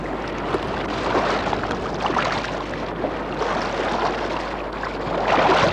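Sea water splashing and sloshing as a sea otter swims and dives at the surface, coming in uneven surges every second or two.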